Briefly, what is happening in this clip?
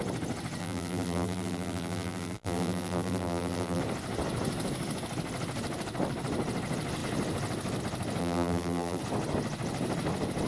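Ka-27PS helicopter running on the ground: its twin turboshaft engines whine steadily and its coaxial rotors beat.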